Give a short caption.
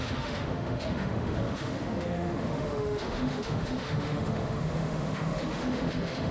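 An Autocar ACX CNG garbage truck running steadily while the hydraulics of its McNeilus Zero Radius automated arm whine, the pitch shifting up and down as the arm grabs, lifts and dumps carts. Repeated knocks and clatter of carts and falling trash run through it.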